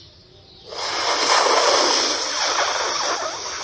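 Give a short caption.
Sheetali pranayama breathing.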